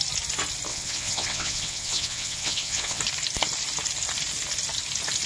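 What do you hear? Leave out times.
Milkfish and milkfish intestines frying in hot oil in a wok, a steady sizzle, with a metal spatula scraping and clicking against the pan several times.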